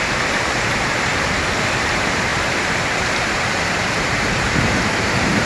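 Heavy rain and rushing floodwater: a steady, even hiss.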